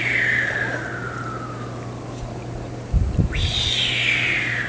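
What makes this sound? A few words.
bird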